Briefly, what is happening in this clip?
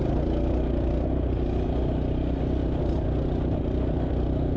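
Dirt bike engine running under way.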